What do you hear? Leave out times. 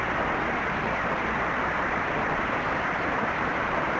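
Large audience applauding, long and steady.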